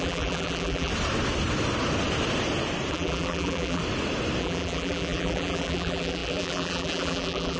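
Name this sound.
ocean waves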